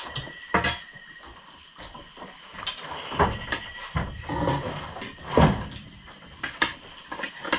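Scattered irregular knocks and clicks, the loudest about five and a half seconds in, over a faint steady high-pitched drone.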